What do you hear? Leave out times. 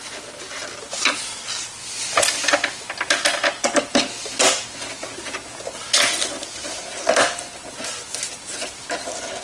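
Scattered light clicks, taps and scrapes as Phillips screws are started and turned to fasten the handle onto a Hypertherm Powermax 30 plasma cutter's case.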